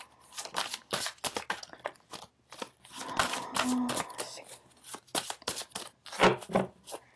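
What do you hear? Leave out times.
Tarot deck being shuffled and handled by hand: a run of quick, irregular card snaps and flicks.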